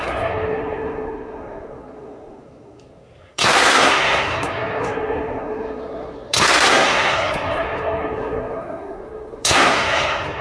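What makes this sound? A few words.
machine gun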